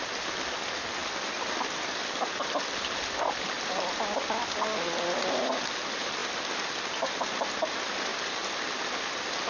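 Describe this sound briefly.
A flock of Rhode Island Red and Buff Orpington hens clucking and giving a few louder drawn-out squawks as they crowd around a corn cob held out to them, over a steady hiss of rain.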